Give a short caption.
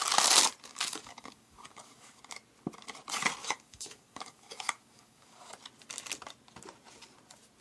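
Cardboard toy box being handled and opened, with its paper instruction sheet and plastic bag of parts crinkling and rustling, and many small taps and clicks.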